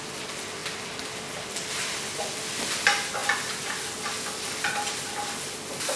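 Food sizzling in a wok while a wooden spatula stirs it, with scattered scrapes and clacks against the pan. The sizzle grows louder and brighter about five and a half seconds in.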